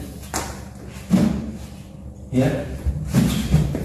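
Two sharp knocks, a faint one about half a second in and a loud one just over a second in, with short bits of a man's voice between them and after.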